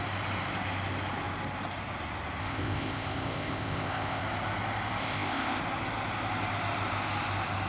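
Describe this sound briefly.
Heavy diesel engine of an earthmoving machine running continuously with a deep, rapid throb, together with a steady mechanical rumble.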